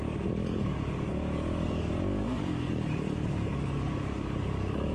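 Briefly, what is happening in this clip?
Dirt bike engine running continuously while riding a dirt trail, its pitch rising and falling as the throttle is worked.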